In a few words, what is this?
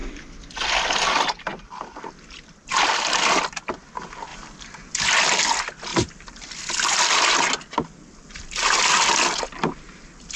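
pouring milk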